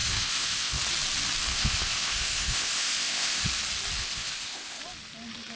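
Meat sizzling in a hot pan, a dense frying hiss that dies down about four to five seconds in.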